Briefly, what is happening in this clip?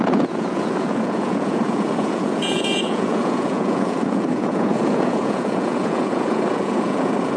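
Motorcycle riding along a road: steady engine, tyre and wind noise.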